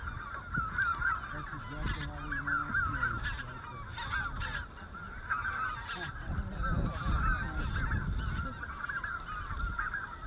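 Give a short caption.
Snow geese calling: a dense, continuous chorus of high, chattering honks.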